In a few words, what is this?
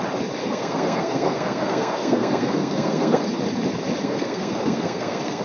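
wind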